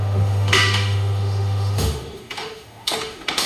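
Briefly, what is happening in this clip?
Tyre changer machine's electric turntable motor running with a steady hum while a tractor tyre sits on its rim on the turntable.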